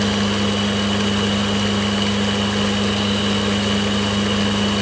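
Homemade pulse motor with a fan on its rotor running steadily at about 1500 RPM: an even hum with a faint high whine over it.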